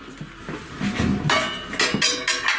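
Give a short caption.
Metal clanking and clattering as a walk-behind tractor's steel tubular handlebar is handled and fitted against its steel mount: repeated sharp knocks, some with a short metallic ring.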